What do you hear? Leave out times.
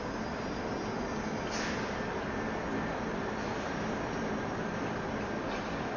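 Steady mechanical drone with a constant low hum and faint high whining tones.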